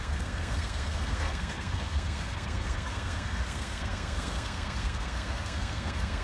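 Freight train of tank cars and hopper cars rolling past, with a steady rumble of wheels on the rails.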